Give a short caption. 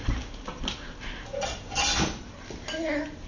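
Dishes and cutlery clattering as they are handled in a kitchen, in a few short bursts.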